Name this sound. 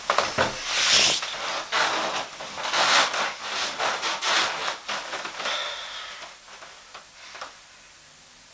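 bedding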